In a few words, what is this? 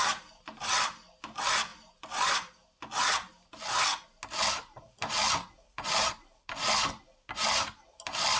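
metal file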